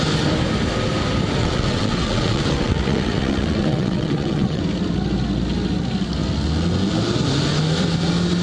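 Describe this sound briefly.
Peugeot 206 engine and road noise picked up by a camera taped to the car's bumper.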